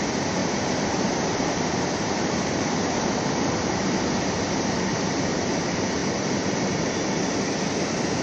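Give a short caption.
8-car Ma On Shan Line electric multiple-unit train moving along the platform.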